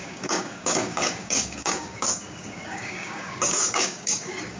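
Slotted metal spoon clinking and scraping against a metal kadai while mushroom gravy is stirred. Quick strokes come about three a second for two seconds, then after a short pause a few more.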